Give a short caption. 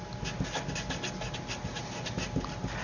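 Black felt-tip permanent marker writing words on paper: faint, quick, irregular scratchy strokes.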